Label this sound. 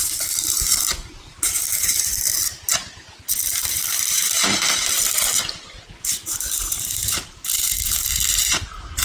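spray gun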